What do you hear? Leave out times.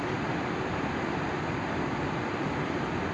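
Steady cabin noise of an airliner in flight: the even roar of the engines and rushing air heard from a window seat.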